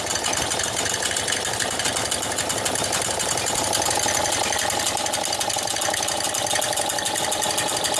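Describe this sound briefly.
Wilson Bros. toy steam engine running and driving a tin toy workshop through belts and pulleys.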